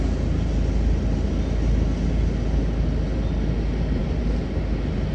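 A car's engine idling, heard from inside the cabin as a steady low rumble.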